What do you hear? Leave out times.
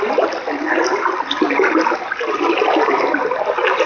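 Shallow forest stream running steadily, a continuous rippling water sound without pauses.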